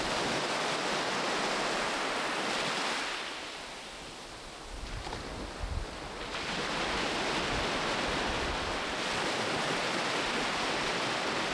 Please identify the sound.
Soundscapes > Nature
SeaShore Wave 2
nature, sea, seashore